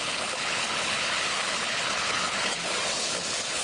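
Shrimp and squid sizzling in a pot over a portable gas stove: a steady, even hiss.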